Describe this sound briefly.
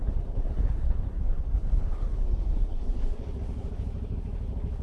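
KTM 990 SMT V-twin engine running while riding, with uneven wind buffeting on the microphone.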